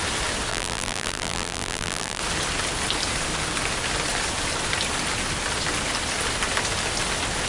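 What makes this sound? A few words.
rain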